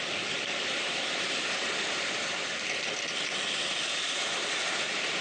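Steady riverside background noise: a hiss of wind and water with a faint steady hum under it, and a few faint clicks about two and a half seconds in.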